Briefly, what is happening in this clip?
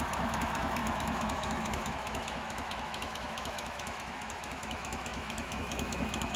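Race car engine running loud and steady with a fast pulsing beat.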